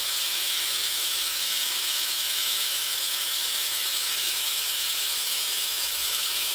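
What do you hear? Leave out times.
Excavator-mounted hydraulic tunnel saw's large diamond blade spinning freely, not yet in the cut: a steady hissing whir with a few steady tones through it.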